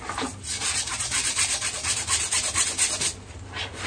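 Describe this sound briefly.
Rapid back-and-forth scrubbing on a shampooed bag.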